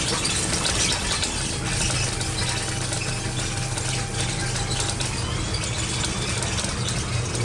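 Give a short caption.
Karosa B961 articulated city bus heard from inside the cabin.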